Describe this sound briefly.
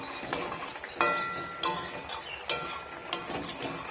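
Thick curry bubbling and spluttering in a metal kadai, a constant crackle of popping bubbles.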